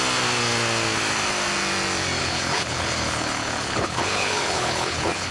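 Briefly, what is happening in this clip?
Sport motorcycle engine heard from on the bike, revving up hard in rising sweeps and dropping back each time the throttle closes for a bend, several times over. A steady rush of wind noise runs underneath.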